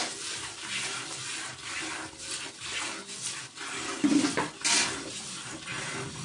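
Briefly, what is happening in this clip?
Water buffalo being milked by hand: quick rhythmic squirts of milk hitting a steel bucket.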